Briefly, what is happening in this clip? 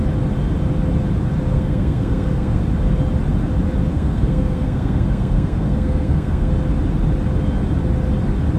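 Jet airliner cabin noise in flight: a steady, unchanging low rumble with a faint steady hum on top.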